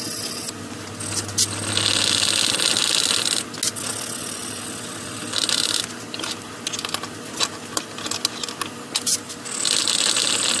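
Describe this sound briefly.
Steel bayonet blade being abraded by hand: a few separate scraping strokes of an abrasive along the metal.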